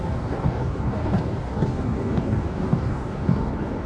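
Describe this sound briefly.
Steady low rumble of a moving passenger train heard from inside the carriage.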